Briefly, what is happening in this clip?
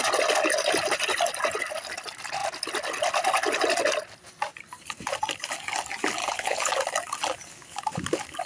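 Hands squeezing and stirring soaked dirt chunks in a plastic basin of frothy water.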